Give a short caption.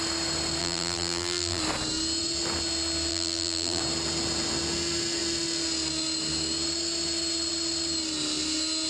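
Align T-REX 600E PRO electric RC helicopter in flight, heard from a camera mounted on the airframe: a steady hum with high-pitched whines from the motor and drivetrain, dipping briefly in pitch a couple of times.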